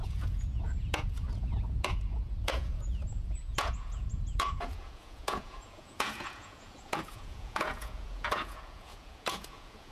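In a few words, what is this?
machete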